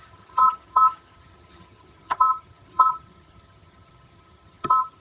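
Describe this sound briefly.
Brother PR-1000e embroidery machine's touchscreen beeping as its on-screen keys are tapped: six short two-tone beeps at uneven intervals, the first four in two quick pairs.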